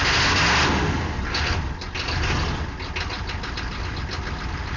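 Chevy 6.2 L V8 diesel running just after a cold start, its revs rising and falling a couple of times in the first three seconds as the throttle is pumped, then settling into a steady idle with diesel knock.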